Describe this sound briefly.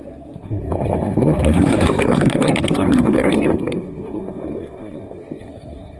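Scuba regulator breathing underwater, picked up through a GoPro's waterproof dive housing.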